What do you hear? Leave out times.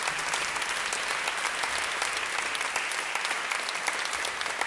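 Audience applauding steadily in a concert hall: a dense, sustained wash of hand claps.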